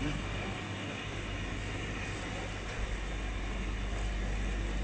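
Steady indoor market background noise: a constant low hum and hiss with faint voices in the distance.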